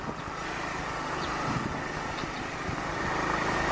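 Motorbike engine running at a steady riding speed, with wind rushing over the microphone; it gets a little louder near the end.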